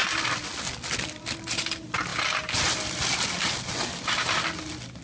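A clear plastic bag being rummaged through by hand, crinkling and rustling in irregular bursts.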